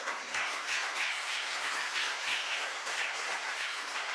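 A hall full of children and an adult clapping at once: dense, sustained applause of many hands.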